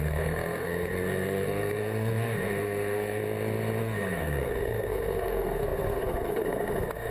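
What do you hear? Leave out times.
Dirt bike engine running under way, its pitch climbing and dropping repeatedly as the rider accelerates, shifts gears and eases off.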